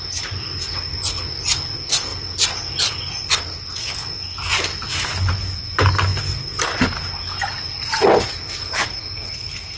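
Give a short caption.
Water scooped from a plastic bucket and poured over potted plants, with scattered knocks of the plastic scoop and bucket.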